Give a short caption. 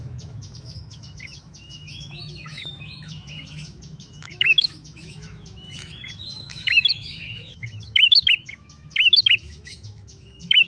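Caged ashy tailorbird calling.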